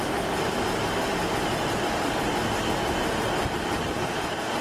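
GB Railfreight Class 66 diesel-electric locomotive running light, its two-stroke EMD V12 engine running steadily as it approaches over the station pointwork.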